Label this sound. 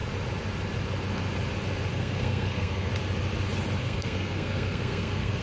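hum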